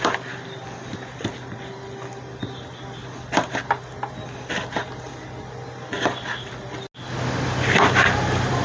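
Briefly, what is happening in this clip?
Kitchen knife slicing Dayak eggplant on a plastic cutting board: irregular sharp taps of the blade striking the board.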